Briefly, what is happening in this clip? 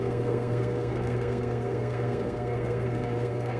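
Metal lathe running at slow spindle speed while a parting tool cuts through a turned part: a low, steady machine hum with several held tones.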